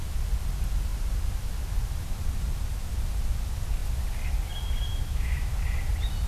00:00 Berlin, Buch, Mittelbruch / Torfstich 1
Deutschland